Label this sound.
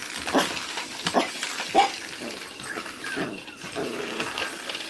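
puppy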